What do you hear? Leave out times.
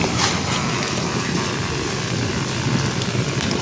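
Stuffed freshwater snails grilling on a rack of sticks over a fire: a steady soft sizzle of juices bubbling in the shells, with a few sharp pops.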